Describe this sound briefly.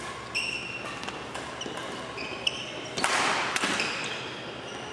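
Badminton rally: sharp racket hits on the shuttlecock and players' shoes squeaking on the court mat.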